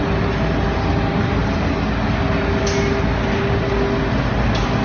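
Steady low rumble and hum of running laundromat machines, with a few short sharp clicks about two and a half and four and a half seconds in.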